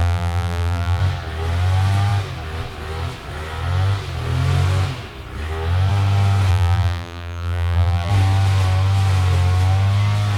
Soundscapes > Nature
24h ambiance pt-09 - 2025 04 16 15h00 - 18H00 Gergueil Greenhouse
Subject : One part out of ten of a 24h MS recording of Gergueil country side. Recorded inside a Greenhouse. Date YMD : Project starting at 20h20 on the 2025 04 15, finishing at 20h37 on the 2025 04 16. Location : Gergueil 21410, Côte-d'Or, Bourgogne-Franche-Comté. Hardware : Zoom H2n MS, Smallrig Magic-arm. At about 1m60 high. Weather : Rainy, mostly all night and day long. Processing : Trimmed added 5.1db in audacity, decoded MS by duplicating side channel and inverting the phase on right side. (No volume adjustment other than the global 5.1db).
2025, 21410, April, Bourgogne-Franche-Comte, Cote-dor, country-side, field-recording, France, Gergueil, green-house, H2N, late-afternoon, Mid-side, MS, plastic, rain, raining, rain-shower, Rural, weather, windless, Zoom-H2N